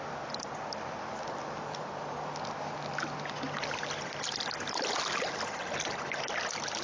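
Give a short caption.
Kayak paddle strokes in calm river water: the blade dipping and pulling, with drips and small irregular splashes.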